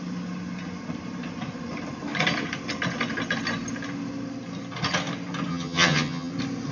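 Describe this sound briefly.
Komatsu PC75UU mini excavator's diesel engine running steadily.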